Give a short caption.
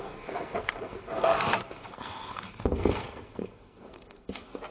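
Cardboard carton and packing being handled while a heavy machine frame is worked out of a tightly packed box: irregular rustling and scraping with scattered knocks and clunks.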